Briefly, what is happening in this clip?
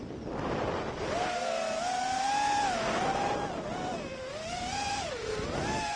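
FPV quadcopter's brushless motors whining.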